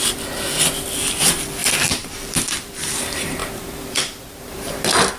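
Kitchen knife cutting through a watermelon's rind, with a rustling scrape and a series of sharp cracks as the rind splits open.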